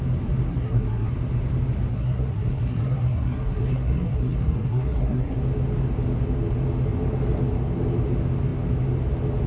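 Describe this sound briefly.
ATR72-600's Pratt & Whitney PW127M turboprop engine and propeller droning steadily at taxi power, heard inside the cabin next to the propeller: a steady low hum with a strong constant tone and its overtones.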